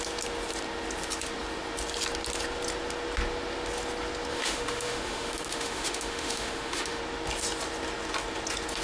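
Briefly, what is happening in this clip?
Small handling noises of collectibles packaging on a tabletop: scattered light clicks and short rustles of a plastic coin slab and card packaging being moved and opened.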